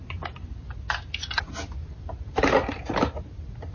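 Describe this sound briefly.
Toy ambulances handled over a cardboard box, with clicks, taps and plastic rustling.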